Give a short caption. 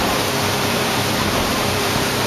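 Steady rush of wind and water with a low engine drone from a sport-fishing boat running at speed on open ocean.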